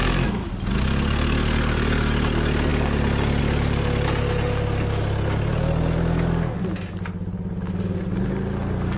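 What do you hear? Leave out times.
Propane-fuelled Hyster 50 forklift engine running under load, its speed rising and falling several times as it pushes through a pile of cut tree branches, with a few sharp cracks of branches.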